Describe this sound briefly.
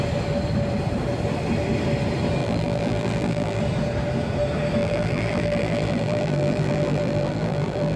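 Narrow-gauge train coaches rolling round a curve with a steady high squeal from the wheels.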